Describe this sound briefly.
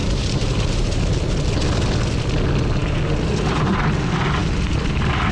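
Mountain bike tyres rolling and crackling over dry fallen leaves and dirt, under a steady low rumble of wind buffeting the helmet or bike camera's microphone.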